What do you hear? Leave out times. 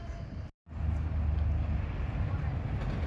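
City bus diesel engines running at a stop, a low steady rumble.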